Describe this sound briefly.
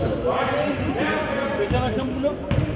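Basketball game sounds in a large gym: a ball bouncing on the hardwood court again and again, with players' voices calling out.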